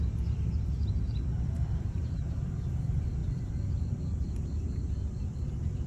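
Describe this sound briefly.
Rural field ambience.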